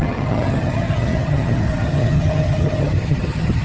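Wind buffeting the microphone in uneven low gusts, with a faint steady tone held for about three seconds.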